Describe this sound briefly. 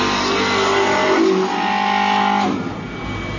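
Automatic wood copy lathe running as it turns square wooden blanks into round sticks.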